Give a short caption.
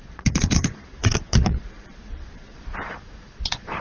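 Computer keyboard keys and mouse buttons clicking irregularly.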